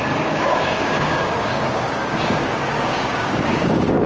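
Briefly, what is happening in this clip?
Diesel-electric freight locomotive running light at low speed, its diesel engine running steadily as it rolls along the track.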